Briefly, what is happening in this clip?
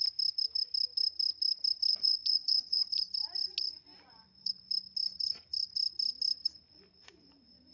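A cricket chirping: a high, pure note repeated in rapid, even pulses.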